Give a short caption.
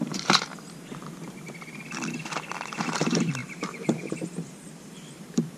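Paddling a plastic sit-on-top kayak.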